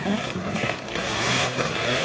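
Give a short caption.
BMW E36 Compact drift car's engine revving hard, its pitch rising and falling over and over as it drifts, with tyre and spray noise from the wet tarmac. Sharp exhaust backfire pops break through.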